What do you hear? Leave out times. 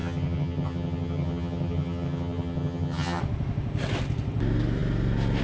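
An engine running steadily.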